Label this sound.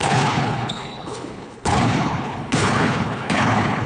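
basketball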